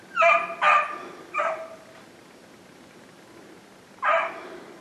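Beagles barking on a rabbit's track: three short barks in the first two seconds, then one more about four seconds in.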